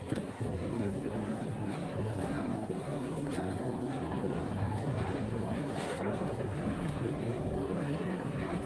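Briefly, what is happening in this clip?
Wind rushing over the microphone and mountain bike tyres rolling over sandy dirt, a steady loud noise with a couple of sharp knocks from the bike.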